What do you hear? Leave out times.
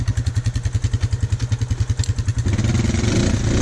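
Honda Foreman 500 ATV's single-cylinder four-stroke engine running steadily while the machine is ridden through mud, with louder stretches of tyre and mud noise coming and going.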